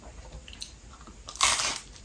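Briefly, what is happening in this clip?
Close-up eating sounds of a slice of spinach and cheese pizza being bitten and chewed.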